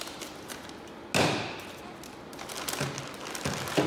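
Plastic parts bags rustling and crinkling as they are snipped open with scissors and unpacked, with small snips early on, one sharp clack about one and a half seconds in that is the loudest sound, and a lighter click near the end.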